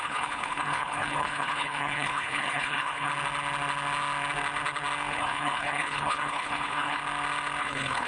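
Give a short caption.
Electric motor and propeller of a Multiplex Xeno RC plane, heard from a camera on the plane, running steadily under power with wind rush over the microphone.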